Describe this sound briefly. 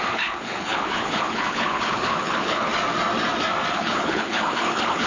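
Steam-train running sound as a goods train passes: a continuous loud hiss and rumble.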